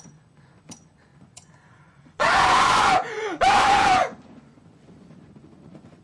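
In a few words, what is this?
person screaming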